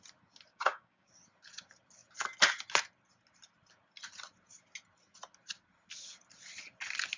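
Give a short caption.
A deck of oracle cards being handled and dealt out card by card onto a woven cloth: scattered short papery snaps and rustles of card stock, coming and going through the whole stretch.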